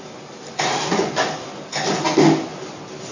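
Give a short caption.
A wooden chair creaking and knocking under a man's weight as he does triceps dips off its seat edge.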